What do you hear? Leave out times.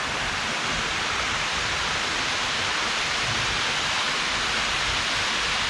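Steady rush of falling water from a mountain waterfall and its stream, an even hiss with no changes.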